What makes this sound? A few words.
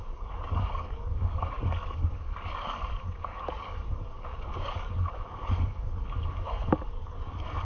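wading water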